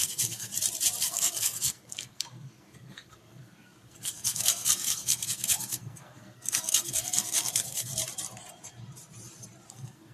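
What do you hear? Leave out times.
Garlic cloves being grated on a flat metal rasp grater over a steel bowl.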